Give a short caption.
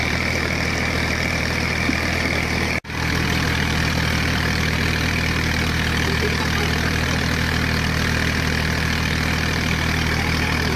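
Tractor-driven rice sheller machine running steadily as paddy is milled: a steady engine hum under a hiss of grain streaming through the machine.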